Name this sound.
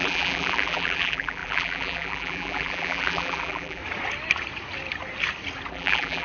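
ocean waves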